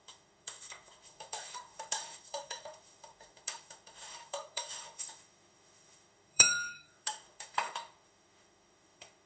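Metal spoon scraping condensed milk out of a tin can and clinking against a ceramic mixing bowl: a busy run of scrapes and taps, then one sharp clink that rings briefly about six and a half seconds in, followed by a knock and a few light taps.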